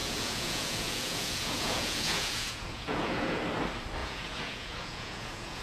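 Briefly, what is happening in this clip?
Oxy-fuel cutting torch hissing steadily as it cuts the steel of a loader bucket edge.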